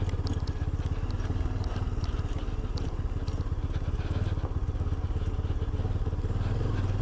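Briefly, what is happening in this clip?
Yezdi Scrambler's single-cylinder engine running steadily as the motorcycle is ridden, with crunching and scraping from the tyres on a rough mountain road.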